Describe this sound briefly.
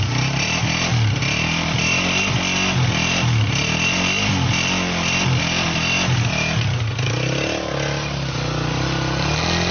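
Honda CG125's single-cylinder four-stroke engine running, its throttle blipped again and again so the pitch rises and falls.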